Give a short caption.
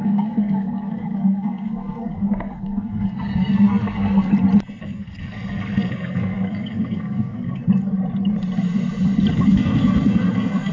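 Scuba regulator breathing recorded underwater.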